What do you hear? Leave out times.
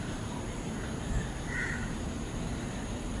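Birds calling.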